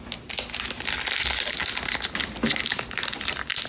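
Foil wrapper of a Pokémon trading card booster pack crinkling in the hands, a dense run of quick crackles starting about half a second in.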